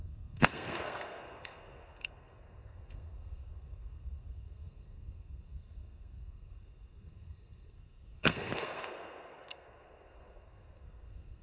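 Two shots from a Ruger Blackhawk .45 Colt revolver firing 255-grain Keith semi-wadcutter handloads, about eight seconds apart, each a sharp crack with an echo fading over about a second. A short sharp click follows each shot about a second and a half later.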